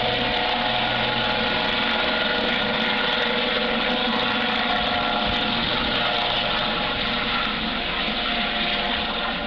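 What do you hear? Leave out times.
Eurocopter AS365N3 Dauphin helicopter, twin turboshaft engines, flying close by just after take-off.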